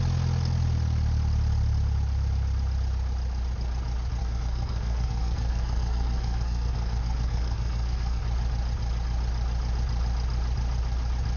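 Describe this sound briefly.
Cessna 172 Skyhawk's piston engine and propeller running at taxi power, heard up close from outside the airframe.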